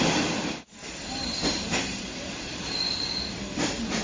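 Inside a diesel-hauled commuter train coach: loud rolling noise, then after a sudden break a quieter steady run with short high-pitched squeals from the wheels a few times and an occasional clunk, as the train runs into a station.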